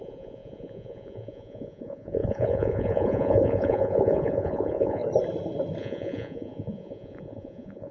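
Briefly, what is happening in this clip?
A diver breathing underwater through a hookah regulator.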